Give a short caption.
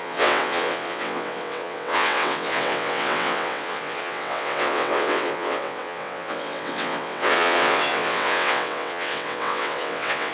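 Volvo hydraulic excavator running steadily while its demolition grapple tears into a building's roof and wall.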